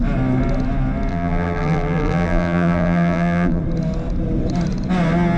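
Rally car engine running hard under load, heard from inside the cabin, its pitch climbing slowly, with the note dipping briefly twice about three and a half and four and a half seconds in.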